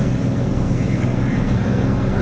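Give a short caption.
Engines of the motor vessel KM Barcelona IIIA running steadily under way at speed, up to about 18 knots: an even, low engine drone.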